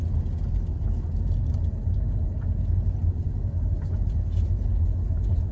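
Steady low rumble of a car driving slowly, heard from inside the cabin: engine and tyre noise with a few faint ticks and rattles.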